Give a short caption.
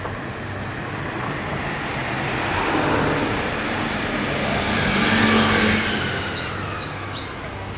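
A motorcycle passing close by.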